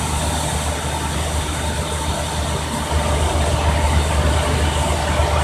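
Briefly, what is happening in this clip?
Belt filter press running steadily while dewatering sludge.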